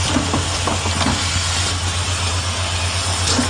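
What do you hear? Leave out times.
Lipstick-cap assembly machine running: a steady low hum with a constant hiss, broken by frequent short, irregular clicks and clacks from its pneumatic cylinders and the plastic cap parts being fed and pressed together.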